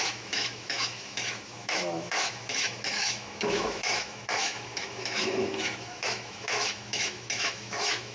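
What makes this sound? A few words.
spatula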